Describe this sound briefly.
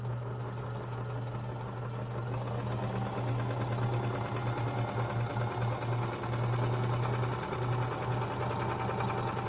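Vintage Sew-Rite electric toy sewing machine running and stitching: a steady motor hum under a fast needle clatter.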